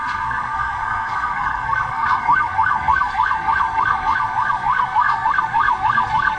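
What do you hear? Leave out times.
Police car siren.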